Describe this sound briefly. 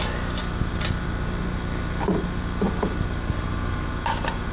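Irregular light clicks and ticks, a few at a time, over a steady low hum and hiss.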